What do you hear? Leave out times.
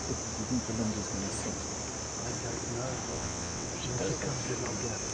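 Steady high-pitched insect trilling, like a cricket chorus, over a faint murmur of distant voices.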